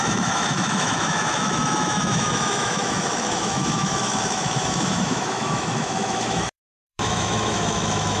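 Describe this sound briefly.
Farm tractor engine running steadily as the tractor works through a flooded paddy field.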